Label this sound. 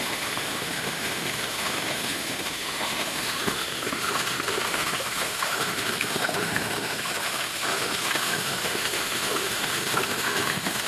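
spring water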